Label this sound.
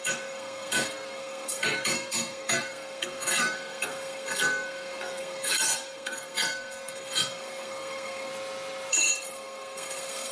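welding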